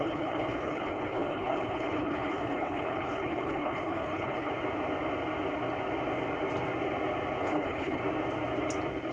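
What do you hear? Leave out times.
Icom IC-9700 receiving the AO-91 FM satellite downlink: a steady hiss of FM static through the radio's speaker, the satellite signal weak and being lost.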